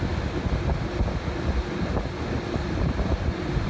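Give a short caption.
JR Freight EH500 twin-section electric locomotive moving slowly past at close range, its running gear rumbling.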